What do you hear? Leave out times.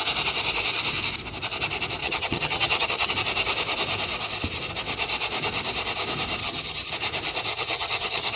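Baking soda being shaken through a fine plastic mesh sieve.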